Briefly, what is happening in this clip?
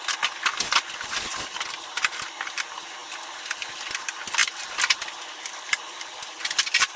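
Unpacking a boxed cordless lawn mower: cardboard scraping and flapping, packing material crinkling and mower parts knocking, as a busy, irregular run of sharp rustles and clatters.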